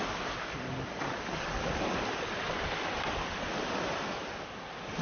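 Small waves washing onto a pebble shore as a steady surf hiss, with some wind on the microphone. A single sharp click sounds about three seconds in.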